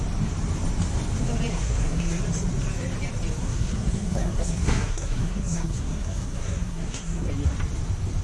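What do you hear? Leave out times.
Steady low rumble of an Intercity train's UIC-Z passenger coach running along the line, heard from inside the carriage.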